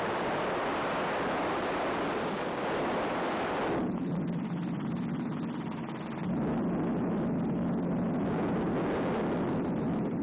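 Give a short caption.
Small three-seat helicopter in flight, heard from inside the cabin: steady, loud engine and rotor noise with a low hum, mixed with wind rushing over the microphone. The balance of the noise shifts a few times.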